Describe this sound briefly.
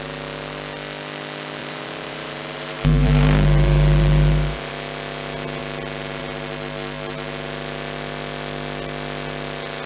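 Steady electrical mains-style hum and buzz.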